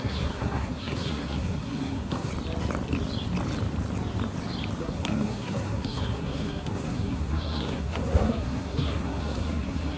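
Cat grooming itself, licking its front paw: faint soft licking sounds about once a second over a low steady rumble.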